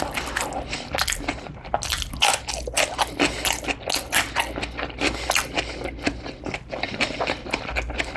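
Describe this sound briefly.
Close-miked chewing and crunching of food, including a raw green chili pepper, with many wet mouth clicks.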